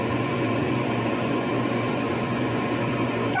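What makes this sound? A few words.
room hum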